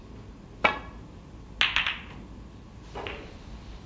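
Snooker break-off. The cue tip strikes the cue ball with a sharp click. About a second later comes a quick cluster of clicks as the cue ball hits the pack of reds and the balls knock together, then a softer knock of a ball near the end.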